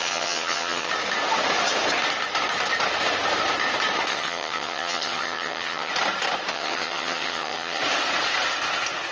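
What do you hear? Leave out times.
A Class 33 diesel locomotive and its coaches passing close by: the Sulzer eight-cylinder engine runs and the wheels clatter over the rail joints. The sound fades steadily as the train draws away.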